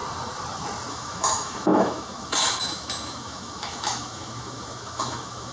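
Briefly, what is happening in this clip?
Irregular small metallic clicks and clinks of a hand wrench on the carburetor's mounting nuts as they are tightened a fraction of a turn at a time.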